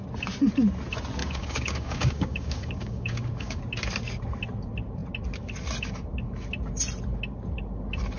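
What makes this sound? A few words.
hazard flasher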